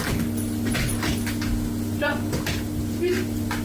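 A dog's claws and paws tapping and knocking on a tiled floor as it jumps up and lands during tricks: a scatter of sharp clicks, with one short high-pitched vocal sound a little over two seconds in.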